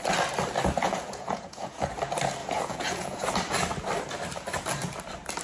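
Handling noise from packing a cardboard box: a plastic bag of glue sticks crinkling and rustling, with irregular light knocks and taps against the cardboard.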